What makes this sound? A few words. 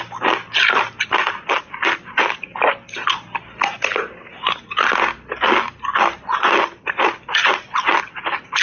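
ice chewing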